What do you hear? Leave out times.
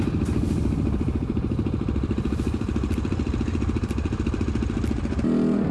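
Quad bike (ATV) engine running under way on a bumpy dirt trail, with many sharp rattles and knocks.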